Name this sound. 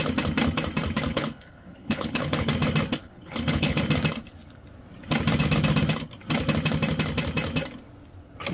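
sewing machine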